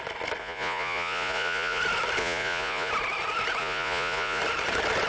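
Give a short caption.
Homemade RC car's drive motor and gears whining as it drives on asphalt.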